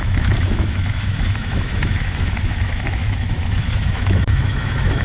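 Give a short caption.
Wind buffeting the camera microphone over the rumble of a downhill mountain bike rolling fast on a rough gravel road, with scattered sharp knocks from the bike jolting over stones.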